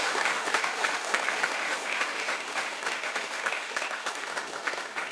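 Audience applause, many hands clapping, slowly dying away.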